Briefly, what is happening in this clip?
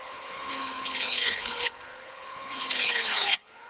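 A DeWalt compound miter saw runs and cuts through a spruce board.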